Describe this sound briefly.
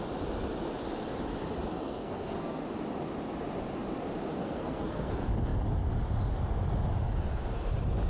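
Wind buffeting the microphone over a steady wash of ocean surf.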